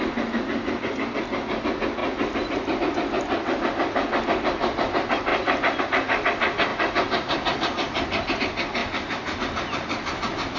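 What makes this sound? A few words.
steam locomotive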